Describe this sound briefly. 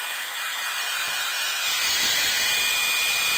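Handheld hair dryer blowing hot air over a circuit board to dry off flux remover: a loud, steady rush of air with a high motor whine, its tone shifting slightly a couple of times as it is moved about.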